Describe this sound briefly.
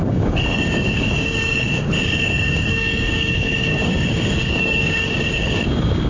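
Motorcycle riding along a rough dirt trail, heard from the rider's own bike: a steady low rumble of engine and wind buffeting on the microphone.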